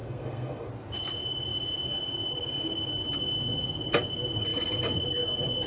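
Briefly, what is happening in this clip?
Tatra T3 tram running, with a steady low rumble from the motors and wheels on the rails and a few sharp clicks.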